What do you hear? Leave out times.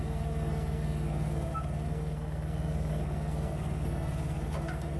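Crane truck's diesel engine running steadily while its loader crane works a hydraulic slab clamp, with higher tones coming and going over the even engine note.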